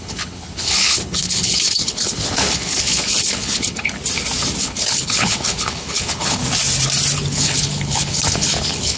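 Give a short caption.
Someone eating.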